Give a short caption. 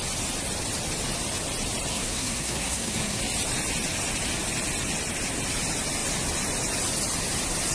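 Floodwater of a river in spate rushing through and past a barrage's open gates: a loud, steady, unbroken rushing noise.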